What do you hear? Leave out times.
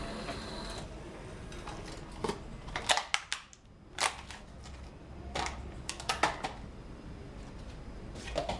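Electric cup sealing machine for bubble tea running a sealing cycle.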